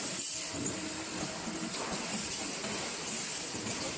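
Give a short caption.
Sheet-metal factory machinery running. A steady hum comes from the press brake bending a sink panel.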